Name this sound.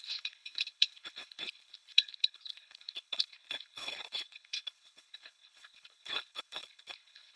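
cutlery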